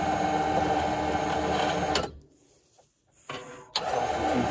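Electric winch motor on a side-by-side running as it spools in steel cable, a steady motor whine. It stops about two seconds in and starts again with a click about a second before the end.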